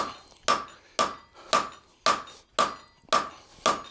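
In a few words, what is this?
hammer on anvil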